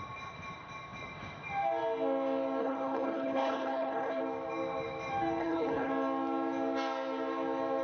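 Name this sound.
train horn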